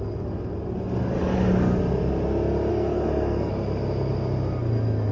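Yamaha Viking side-by-side's single-cylinder engine running steadily under way on a snowy trail, heard from inside the cab; it swells briefly about a second in.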